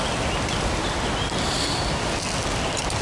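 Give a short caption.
Sausages sizzling on a wire grill over a wood fire.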